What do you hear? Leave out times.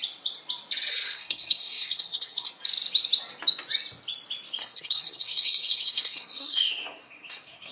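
High-pitched begging chirps from a hand-fed baby parrot.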